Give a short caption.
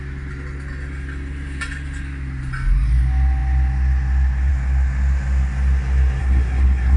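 Hamm HD 8 tandem asphalt roller running: a deep steady engine drone with a fast pulsing in level.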